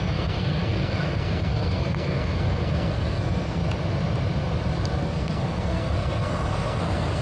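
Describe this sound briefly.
Airbus A320's IAE V2500 turbofan engines at takeoff thrust, a steady deep rumble as the airliner climbs away.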